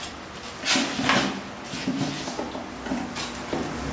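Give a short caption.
Kittens scuffling on a tiled floor and clambering against a cardboard box: a series of irregular knocks and scrapes.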